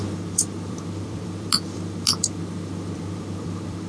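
Computer mouse clicking about six times against near silence: a quick double click at the start, single clicks about half a second and one and a half seconds in, and another quick pair a little past two seconds.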